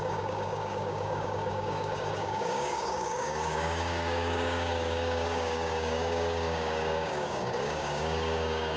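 Small engine of a motorized tricycle running at idle, then revved up as the rider pulls away and held at a steady higher note. It eases off briefly about seven and a half seconds in and picks up again.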